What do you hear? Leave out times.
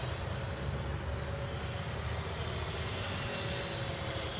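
KDS 450 electric RC helicopter in flight: a high whine from its motor and rotor, swelling and fading as it moves about.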